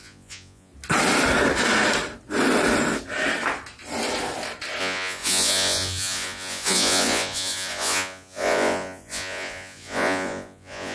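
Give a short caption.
A man breathing hard under strain.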